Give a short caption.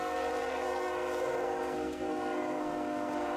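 Union Pacific freight locomotive's air horn sounding the grade-crossing signal as the train passes: long, long, short, long, a steady chord of several notes. Low rumble of the train rolling underneath.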